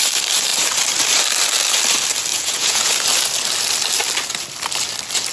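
Dry leaf litter and a thin plastic bag rustling and crinkling as hands pick through the leaves, in irregular bursts that are loudest in the first two seconds and die down toward the end.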